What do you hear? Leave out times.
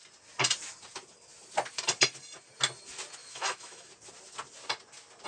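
Long thin wooden rolling pin (oklava) knocking and clicking against a marble worktop as yufka dough is rolled out and wound onto it: a dozen or so light, irregular taps.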